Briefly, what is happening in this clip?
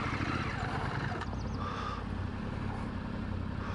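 Adventure motorcycle engine running while riding, heard through wind noise on a helmet camera.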